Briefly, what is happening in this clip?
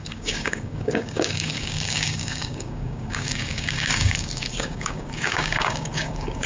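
Thick, old bubbly slime being pulled, stretched and kneaded by hand: irregular crackling pops and tearing as its strands and trapped air pockets break.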